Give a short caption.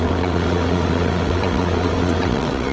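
Floppy drive reading a large file from a 1.44 MB disk.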